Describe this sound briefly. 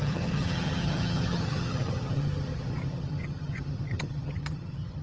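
A vehicle passing on the street.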